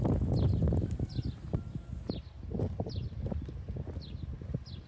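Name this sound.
wind noise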